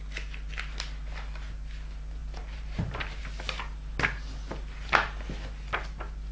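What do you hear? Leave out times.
Pages of an issue of L'Écran Fantastique film magazine being leafed through by hand: paper rustling with scattered sharper page flicks.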